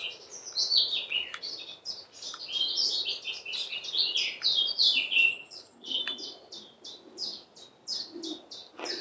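Woodland birds singing: a busy mix of short, high chirping notes, with a fast, evenly repeated run of notes in the second half.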